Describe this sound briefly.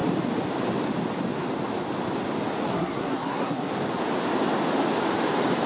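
Ocean surf breaking and washing up a beach, a steady rush of waves.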